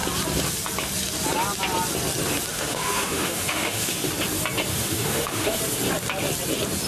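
Chopped onions sizzling in oil in a large black wok as they are stir-fried, with a metal ladle scraping and clacking against the wok several times.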